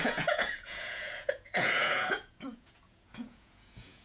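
Laughter trailing off, then one loud, harsh cough about two seconds in, followed by a couple of faint breathy sounds.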